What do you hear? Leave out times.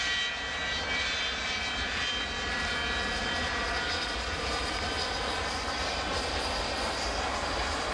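Avro Vulcan XH558's four Rolls-Royce Olympus turbojets running as the bomber rolls out after landing with its brake parachute streamed. A steady jet roar with a low rumble beneath and several whining tones that slide slowly in pitch.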